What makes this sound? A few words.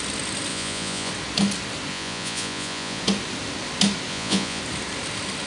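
sewing machine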